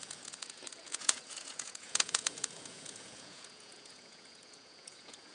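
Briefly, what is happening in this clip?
Wood fire crackling, with scattered sharp snaps and clicks over a faint steady hiss while meat clamped in bamboo sticks grills over the embers.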